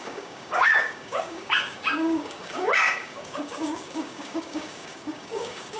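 Four-week-old Coton de Tulear puppies yipping, with the two loudest high yips about one second and three seconds in and smaller cries between. Fainter squeaks and whimpers follow.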